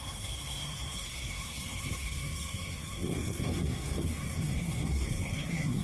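Low engine rumble from a motor vehicle. It swells briefly a little past three seconds in, then settles into a steady hum.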